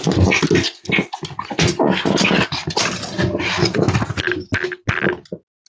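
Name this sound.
dog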